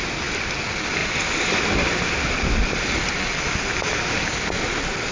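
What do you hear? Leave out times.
Kayak paddle strokes in lake water: blades dipping and pulling with splashing and lapping water over a steady wash of water noise. Four sharp clicks stand out.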